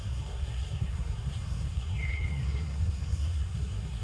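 Forest ambience: a steady low rumble of outdoor noise, with a bird's short whistled notes, each falling in pitch and then held briefly, repeating about three times.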